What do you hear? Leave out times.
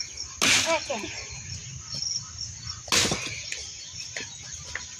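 Axe chopping into a wooden log to split it for firewood.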